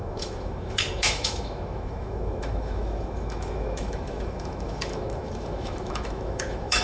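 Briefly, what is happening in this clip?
Small objects clinking and knocking as they are handled and set down on a bathroom shelf.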